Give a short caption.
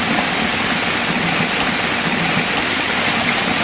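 Water falling and splashing in a steady, even rush.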